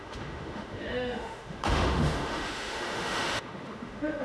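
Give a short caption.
Cliff divers hitting the sea below a high rock ledge: three short bursts of rushing splash noise. Distant shouts and cheers come from the group on the cliff.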